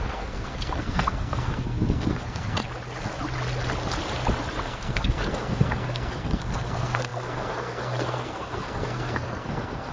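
Wind on the microphone and water noise from a boat on the sea, with scattered splashes and a steady low hum underneath.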